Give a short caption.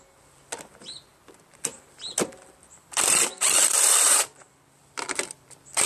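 Cordless power driver with a socket extension spinning out 10 mm bolts from a Honda mower engine's air cleaner base. It runs in short bursts.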